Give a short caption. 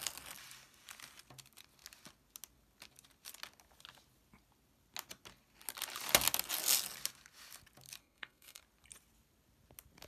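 Plastic cookie-pack wrapper crinkling as it is handled and its resealable top is peeled open, in three spells of crackly rustling and tearing.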